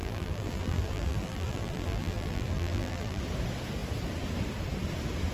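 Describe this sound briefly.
Crescent Falls, a 27 m waterfall on the Bighorn River, pouring into its pool, with the river's rapids running close by: a steady, even rush of water.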